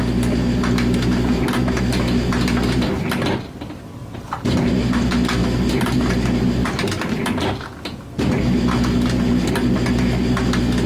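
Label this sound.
sewing machine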